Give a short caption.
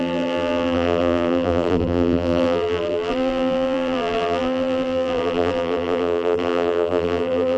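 FPV racing quadcopter's motors and propellers whining, heard through the onboard camera.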